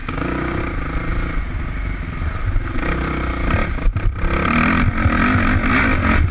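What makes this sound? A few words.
motorcycle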